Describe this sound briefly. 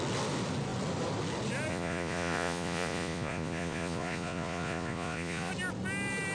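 Several race car engines running in a low, steady rumble, mixed with indistinct voices of a crowd or announcer.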